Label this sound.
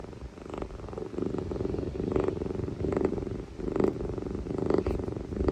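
cat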